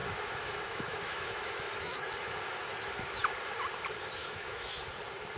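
High-pitched chirping calls. A loud bending chirp comes about one and a half seconds in and another about two and a half seconds in, with a few fainter short chirps later, all over a steady background hiss.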